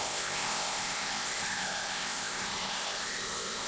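Tuned big-bore two-stroke drag scooter engine revved hard in repeated surges, the pitch climbing and dropping back about four times, as the rear tyre spins in a burnout.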